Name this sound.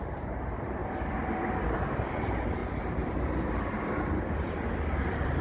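engine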